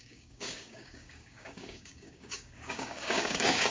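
Paper stuffing rustling and crinkling as it is pulled out of a new handbag, louder near the end.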